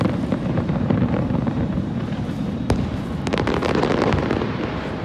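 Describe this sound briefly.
Aerial fireworks shells bursting in quick succession.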